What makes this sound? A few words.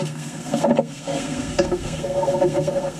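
Allen key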